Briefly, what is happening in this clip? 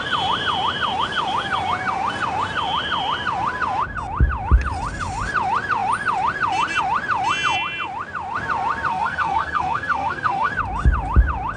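Ambulance siren sounding without a break.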